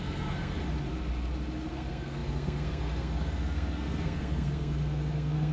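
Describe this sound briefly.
MAN 18.240 bus's six-cylinder diesel engine heard from inside the saloon while under way, its note gliding up and down several times as it accelerates. It grows louder.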